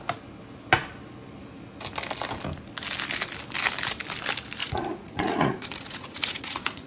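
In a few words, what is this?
plastic wrapper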